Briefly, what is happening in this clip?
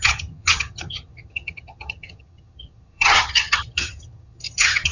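Crinkling and crackling of plastic as acrylic standee pieces are pressed out of their acrylic sheet and handled. The sound comes as many short crackles.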